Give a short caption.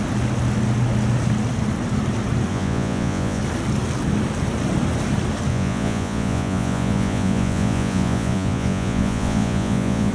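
Fast tidal current rushing through a narrow sea strait, a steady watery wash, under a steady low drone from the engines of passing cargo ships.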